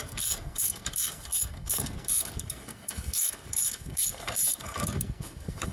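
Ratchet wrench with an extension and a 10 mm socket clicking rapidly, about three clicks a second, as it is swung back and forth to loosen a headlight mounting bolt. The clicking thins out near the end as the bolt comes free.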